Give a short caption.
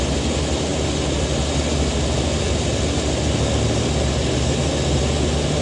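A motor engine droning steadily in the background.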